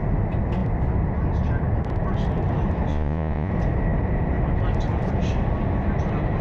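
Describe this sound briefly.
Steady running noise inside the cabin of an SRT high-speed train: a loud low rumble and rush, with a faint steady high whine and light scattered rattles.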